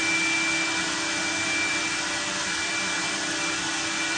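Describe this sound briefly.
C.R. Onsrud 122C16C CNC router running.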